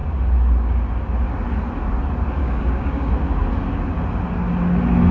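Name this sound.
rumble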